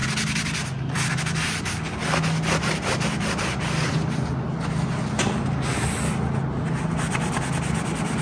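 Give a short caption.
A blue shop towel rubs and wipes over the steel jaws and body of a Vevor 6-inch milling vise, cleaning off the shipping grease. It is a faint, continuous scuffing made of many short strokes.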